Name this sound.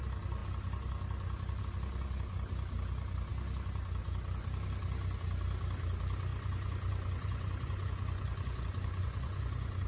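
car engine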